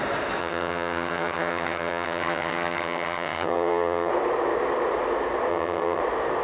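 Light-rail train running along the track past the platform, its wheels and motors making a loud, even rush. About three and a half seconds in, the sound changes abruptly to the steady noise heard inside a moving light-rail car.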